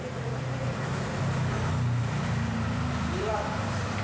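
A motor running with a steady low rumble, and a short burst of voice near the end.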